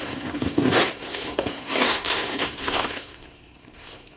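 Bubble wrap around a boxed vinyl figure crinkling and rustling as it is handled and pulled from a package, loudest about one and two seconds in, dying away after about three seconds.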